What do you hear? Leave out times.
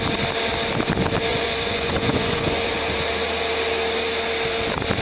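Distant freight train hauled by three EMD SD40-series diesel locomotives approaching: a steady drone and hiss with one constant mid-pitched hum.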